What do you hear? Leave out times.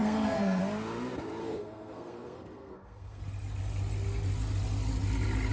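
Car engine revving and accelerating.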